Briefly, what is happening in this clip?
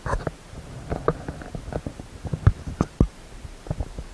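Irregular dry snaps and clicks with faint rustling, as of twigs and leafy undergrowth being broken and brushed through.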